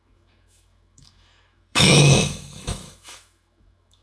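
A man's short, loud non-speech vocal sound about two seconds in, a low voiced exhalation that fades away over about a second, with a softer after-sound near the end.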